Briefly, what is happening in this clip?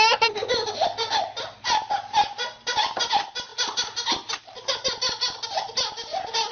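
A baby laughing hysterically in quick, repeated bursts of belly laughter.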